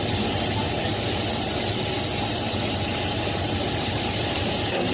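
Steady rushing noise of a gas burner flame under a covered wok, together with a kitchen wall exhaust fan running, with one sharp knock about five seconds in.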